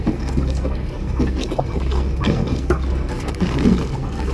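Water lapping and slapping against the hull of a small moored boat, with scattered small clicks and knocks and a low wind rumble on the microphone.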